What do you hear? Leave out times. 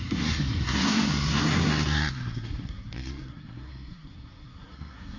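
Off-road dirt bikes riding past on a grass and dirt cross-country track, their engines revving up and down in pitch.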